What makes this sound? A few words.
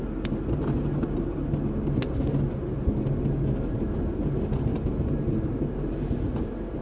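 car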